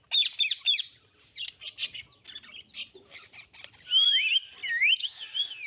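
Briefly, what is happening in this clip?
Caged parrots calling.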